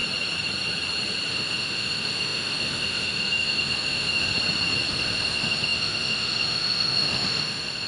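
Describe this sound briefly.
Aircraft turbine engines running on the ground: a steady high-pitched whine over a constant rushing roar.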